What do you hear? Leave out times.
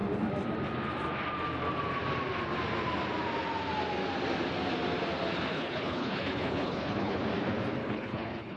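Loud jet roar from the Blue Angels' F/A-18 Hornets passing overhead in formation.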